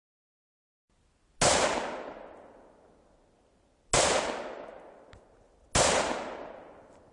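Three shots from a Russian Tigr, the civilian Dragunov semi-automatic rifle, about two and a half and then two seconds apart, each echoing and dying away over about a second and a half. Faint ticks follow the second and third shots.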